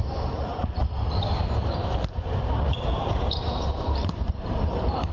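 Several basketballs bouncing on a wooden gym floor during a warm-up, giving irregular overlapping thuds that echo through a large hall. Short high squeaks from basketball shoes on the floor come now and then.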